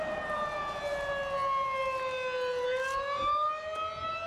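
A siren wailing, one loud tone that sinks slowly in pitch for about three seconds, then climbs back up.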